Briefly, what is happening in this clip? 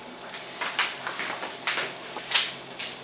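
Paper and plastic packaging rustling and crinkling: a flour bag crackling in short bursts as the last flour is poured into the bread pan and the bag is put aside.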